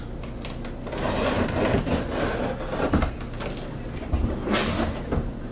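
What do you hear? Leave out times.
Packing tape on a cardboard box being slit with a small cutter and the flaps pulled open: scraping and rustling of tape and cardboard.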